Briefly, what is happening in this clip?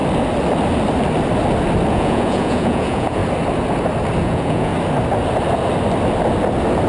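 Steady, loud rumble of wind buffeting the microphone of a camera mounted on a moving bicycle, mixed with the noise of car traffic on the roadway alongside.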